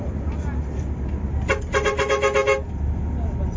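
Steady low rumble of a coach's engine heard from inside the cabin. About one and a half seconds in, a loud two-tone horn sounds a fast stuttering toot of roughly ten pulses in a second, lasting about a second.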